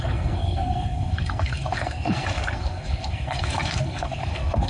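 Pond water sloshing softly around a person wading chest-deep, with scattered small drips and clicks and one sharp click near the end.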